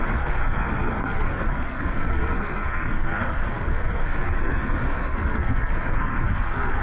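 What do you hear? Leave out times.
Turbulent whitewater at a river weir rushing and splashing close around a kayak, an uneven wash of noise that swells and dips.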